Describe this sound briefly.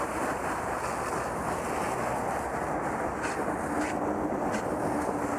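Pressure washer spraying water onto a car's paintwork.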